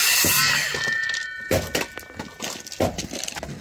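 Corded power saw cutting through old pallet wood. The cut ends under a second in and the saw's whine fades away, followed by two sharp wooden knocks.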